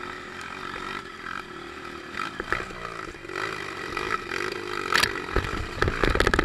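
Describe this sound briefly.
Dirt bike engine revving up and down while riding a rough dirt trail, with sharp knocks and rattles from the bike at several points.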